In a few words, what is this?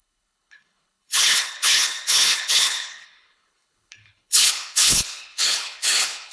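air blow gun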